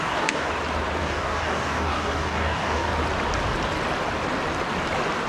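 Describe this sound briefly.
Steady rushing of a fast-flowing upland river, an even hiss of water over stones.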